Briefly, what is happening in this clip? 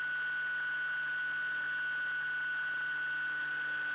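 Motor and propeller of an FPV model aircraft running at a constant steady throttle, heard up close through its onboard camera: an unchanging high whine over a lower hum.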